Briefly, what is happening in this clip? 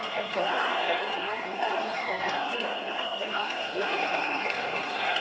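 Handball match play: the ball bounced on the court floor, with many short squeaks gliding up and down in pitch, over players' and spectators' voices.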